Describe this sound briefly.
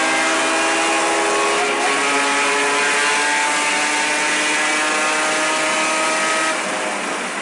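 1999 Porsche 996 Carrera race car's 3.4-litre flat-six under full throttle, heard from inside the cabin, its pitch climbing steadily.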